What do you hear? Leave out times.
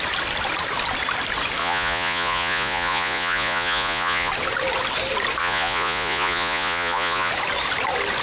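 Shallow forest stream running: a soft, steady trickle of flowing water.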